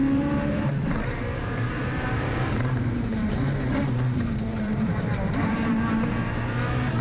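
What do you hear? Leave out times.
Honda Civic Type R rally car's four-cylinder engine heard from inside the cabin at stage pace, its note repeatedly climbing as it is revved hard and dropping back on gear changes and lifts, over steady road and tyre noise.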